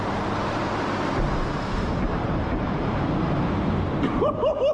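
Large 600 mm exhaust fan running at full speed: a steady rush of air with a low hum. Near the end comes a quick run of short squeaky chirps, about five a second.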